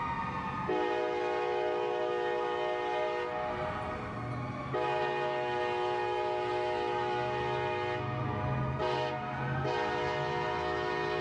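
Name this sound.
train horn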